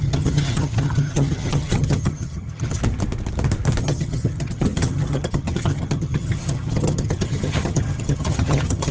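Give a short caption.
Steady wind rumble on the microphone, with dense, irregular clicking and knocking throughout.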